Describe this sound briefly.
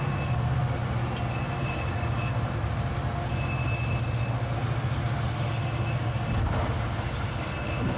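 Railroad turntable rotating with a passenger car on its bridge: a steady low hum from the drive.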